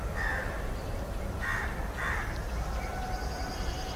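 Crows cawing: three short harsh caws in the first two and a half seconds, over a steady low background rumble.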